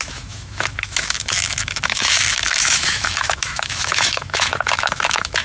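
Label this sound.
plastic bottle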